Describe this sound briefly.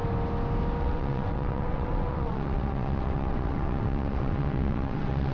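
Ferrari GTC4Lusso's 6.3-litre V12 with a Capristo exhaust running under way.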